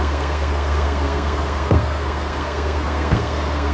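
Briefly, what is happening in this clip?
Steady low machine hum with an even hiss, like a fan running in a workshop.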